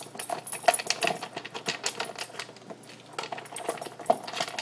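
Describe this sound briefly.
Dry kibble and the plastic lid of an AiKiou Junior slow-feeder bowl clicking and rattling in rapid, irregular bursts as a dog noses the lid around to get at his food.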